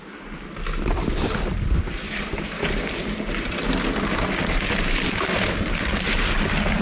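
Mountain bike rolling down a rocky dirt trail: tyres crunching over stones and the bike rattling, starting about half a second in and growing louder.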